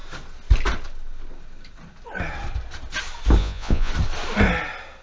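A person moving about in a small shack while handling a freshly caught walleye and jig: a sharp knock just under a second in, rustling, and a few more bumps near the end.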